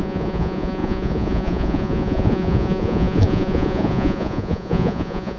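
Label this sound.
wind noise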